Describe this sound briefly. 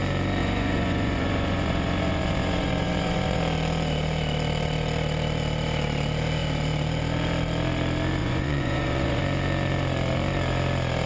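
Yamaha Super Tenere's parallel-twin engine running steadily at low revs as the motorcycle rides along a dirt track, its note rising and falling slightly.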